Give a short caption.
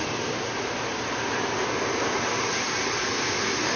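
Handheld hair dryer running steadily, blowing air through long hair; its level dips slightly now and then as it is moved around the head.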